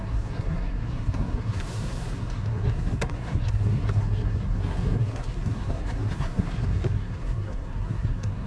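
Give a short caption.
Inside a Japanese-made car driving slowly over a rough, snowy forest track on studded tyres: a steady low rumble of engine and tyres.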